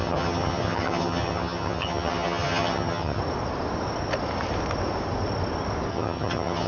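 An insect's steady, high-pitched trill going on without a break over quiet woodland ambience, with a few faint clicks and ticks of twigs or leaves.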